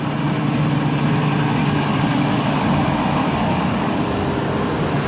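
Combine harvester running steadily while threshing lentils: an even engine drone with the rush of the threshing works over it.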